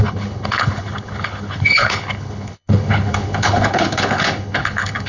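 Scattered plastic clicks and clacks from handling cassette tapes and a Technics stereo cassette deck, over a low steady hum, with a brief cut to silence about two and a half seconds in.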